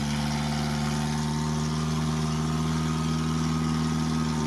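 UAZ off-roader's engine running at steady revs while working through swamp mud, easing off slightly near the end.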